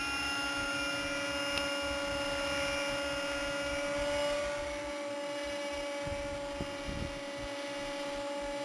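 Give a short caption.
Align T-Rex 600 Nitro Pro model helicopter in flight, its OS 50 Hyper two-stroke glow engine with a Hatori performance muffler running steadily at a high whine. The pitch shifts slightly up and down a few times.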